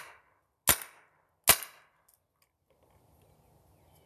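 Kingman Spyder Victor paintball marker firing three shots in quick succession, each a sharp pop with a short tail, the first two under a second apart and the third soon after. The marker is shooting properly after a full rebuild.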